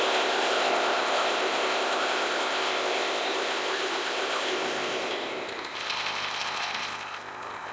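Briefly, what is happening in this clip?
International MaxxForce DT inline-six diesel engine idling steadily, heard with the hood open.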